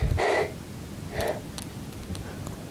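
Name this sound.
breathing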